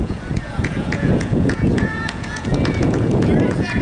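Outdoor sideline ambience at a youth soccer game: a steady low rumble of wind on the microphone, faint distant voices calling, and a scatter of sharp clicks.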